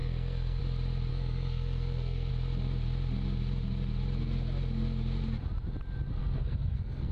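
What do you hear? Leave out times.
Sport motorcycle engine idling steadily with an even low drone.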